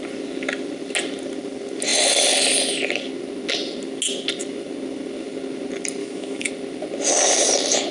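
A toddler slurping soup from a plastic spoon, twice, each slurp about a second long, with a few small clicks of the spoon in between.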